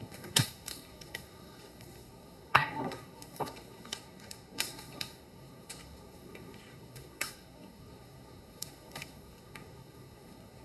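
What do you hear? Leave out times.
Small scattered clicks and taps of plastic and metal as a screwdriver works the tiny screws inside a Trimline telephone handset and its parts are handled. A few louder knocks stand out.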